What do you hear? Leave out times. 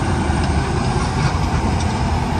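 Case IH 620 Quadtrac's diesel engine running steadily at high throttle under heavy load, pulling a 20-yard drainage scraper through mud.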